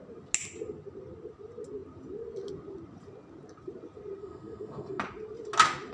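A few sharp clicks and snips of cutting pliers working the end of a coaxial cable, the loudest a little after five and a half seconds in. A faint, low, wavering sound runs underneath.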